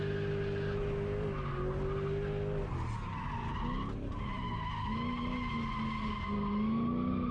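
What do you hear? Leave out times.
Ford Mustang GT's 4.6-litre three-valve V8, heard from inside the cabin, revving up and falling back again and again through a drift run.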